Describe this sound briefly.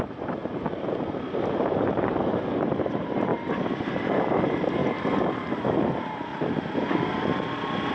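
Motorbike engine running at low speed, with wind noise on the microphone.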